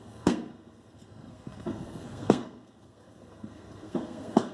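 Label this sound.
knocking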